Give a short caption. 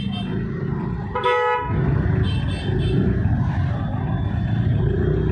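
Vehicle horns honking in congested street traffic: several short honks of different pitches.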